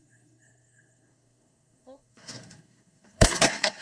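A single shotgun shot fired at a skeet target about three and a half seconds in, loud and sharp, with several echoes following it.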